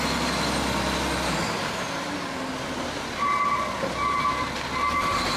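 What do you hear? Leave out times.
WM automated side-loader garbage truck running, its diesel engine rising and falling while the hydraulic side arm works.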